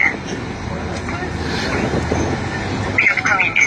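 Indistinct voice over a steady background hiss, with a short burst of speech about three seconds in.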